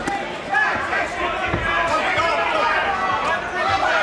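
Boxing arena crowd: many voices shouting and chattering at once, with a few dull thuds of gloved punches landing.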